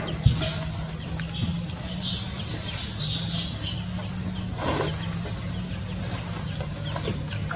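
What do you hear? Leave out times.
A domestic chick peeping over and over in short high chirps, over a steady low hum, with a couple of soft thumps.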